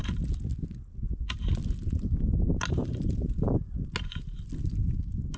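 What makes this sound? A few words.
impacts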